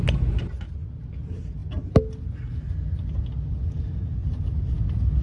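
Metal clicks from an R-134a quick-connect coupler and gauge hose being handled, with one sharp metallic click about two seconds in, over a steady low hum.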